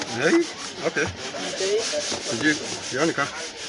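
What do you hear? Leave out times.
Rubbing and scraping of hands and clamp-meter test probes working over the metal terminals of a hybrid battery pack's cell modules, with light ticks and scratches throughout, as the module voltages are checked one by one.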